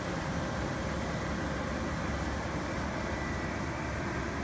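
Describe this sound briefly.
Massey Ferguson 9380 Delta combine harvester working, its engine droning steadily under the rushing of the threshing and straw-chopping machinery. It grows gradually louder as it draws close.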